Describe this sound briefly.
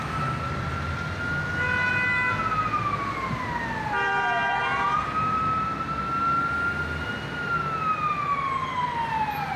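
Emergency vehicle siren in a slow wail.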